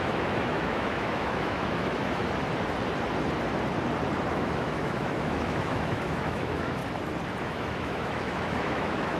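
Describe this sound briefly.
Ocean surf: a steady wash of small waves running over shallow water and sand, swelling louder several times as each wave comes in and ebbing between them.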